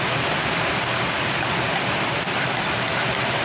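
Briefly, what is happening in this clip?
Steady hiss of falling rain, with a few faint ticks of sugar being scraped from a glass bowl into an aluminium pan.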